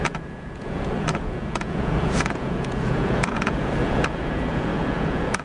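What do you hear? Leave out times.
Airbus A320-214's CFM56-5B jet engines at takeoff thrust.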